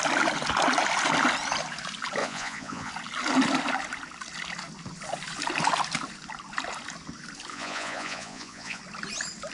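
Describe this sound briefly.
Water splashing and sloshing as people wade through a shallow river.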